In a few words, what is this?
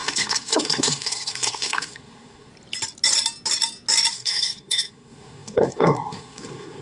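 whisk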